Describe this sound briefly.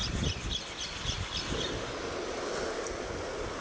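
Spinning reel being cranked on a jigging rod.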